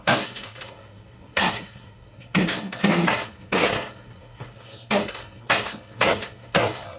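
A laptop being smashed: about a dozen hard, irregular bangs and cracks, each roughly half a second to a second apart, some followed by a short clattering rattle.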